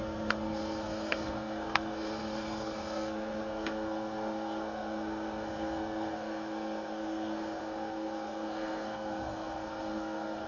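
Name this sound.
engine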